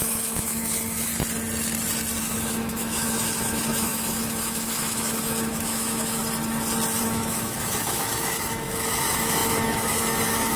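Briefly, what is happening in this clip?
MIG/MAG welding arc from a Fronius TPS 500i at about 290 A and 26.5 V, with 1.2 mm wire and argon-CO2 shielding gas: a steady spray-arc hiss and crackle over a low steady hum.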